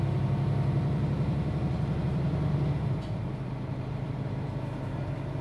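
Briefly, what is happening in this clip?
Mercedes-Benz O530 Citaro G articulated bus heard from inside while under way. The diesel engine drones under load.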